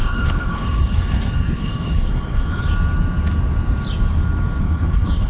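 Electric motor and propeller of an E-flite UMX Pitts micro RC biplane in flight, a steady high whine, over a constant wind rumble on the microphone.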